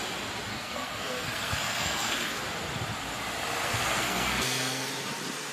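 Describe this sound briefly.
Road vehicles of a race convoy, vans and an ambulance, driving past at moderate speed: a steady hum of engines and tyres on asphalt.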